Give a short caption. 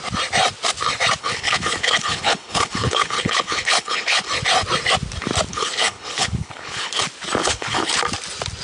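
Knife blade shaving curls down a wooden stick to make a feather stick.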